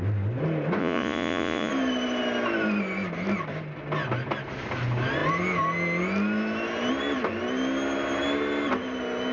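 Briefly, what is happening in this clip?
BMW rally car's engine heard from inside the cabin, driven hard: its pitch keeps climbing under acceleration and dropping back at gear changes and lifts, with several abrupt jumps in the sound.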